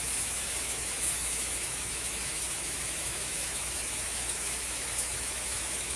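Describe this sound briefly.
Meat skewers sizzling steadily on a grate over hot charcoal, with a few sharp pops and crackles from the coals and dripping fat.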